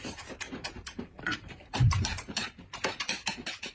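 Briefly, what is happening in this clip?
Close-miked eating: wet chewing and slurping of noodles and soft food, many short, irregular mouth sounds.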